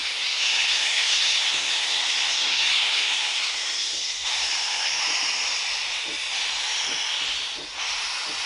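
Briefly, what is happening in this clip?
Baldwin-built two-foot gauge steam locomotive starting its train: a loud, steady hiss of steam blowing from the open cylinder drain cocks.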